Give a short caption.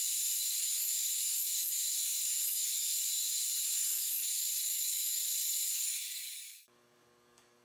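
Milling machine spindle running an indexable-insert cutter head as it mills a flute into a steel bearing roller being made into a ball-nose end mill.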